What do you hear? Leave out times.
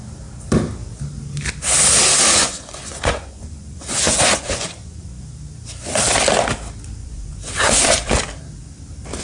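Product packaging being opened and handled: a cardboard box and plastic wrapping rustling, scraping and crinkling in an irregular string of loud rustles.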